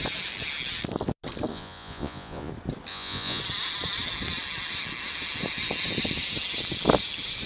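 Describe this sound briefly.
Fishing reel being cranked while a fish is played on the line, with irregular clicking and rattling handling noise.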